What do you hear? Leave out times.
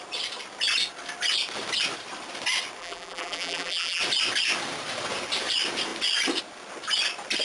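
Budgerigar squawking and chattering in short repeated bursts, the agitated, angry calls of a budgie telling others to go away, with sharp pecking clicks as it pecks and tugs at a seed-strewn floor.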